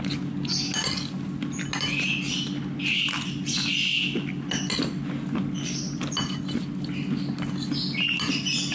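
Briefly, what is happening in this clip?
Birds chirping.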